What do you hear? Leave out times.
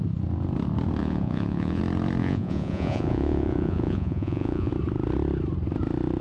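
Dirt bike engine with an open exhaust pipe, running and rising and falling in pitch as the bike rides over a rocky trail, with clattering and scraping over the engine.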